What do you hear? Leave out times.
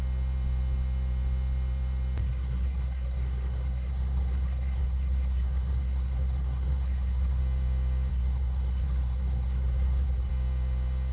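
A loud, steady low hum made of several stacked tones that does not change in pitch or level.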